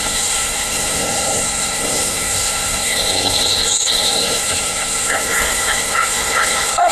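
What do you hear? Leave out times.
Hunting hounds baying on a hare's trail.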